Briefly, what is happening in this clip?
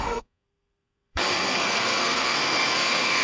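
Jet engine roar.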